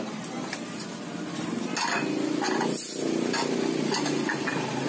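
Ceramic bowls clinking and knocking against each other as they are handled and stacked, a string of short sharp clinks, thickest from about one and a half seconds in, over a steady background hum.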